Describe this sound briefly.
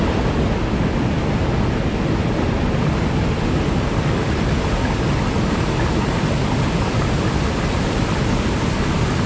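Water rushing steadily through a cascade.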